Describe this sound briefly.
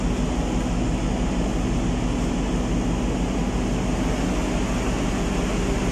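Steady drone of ship's engine-room machinery and ventilation, with a steady low hum.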